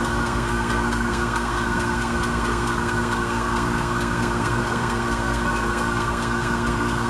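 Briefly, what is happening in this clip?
A steady hum of several held tones, one low and one higher, with a fast, even ticking running through it.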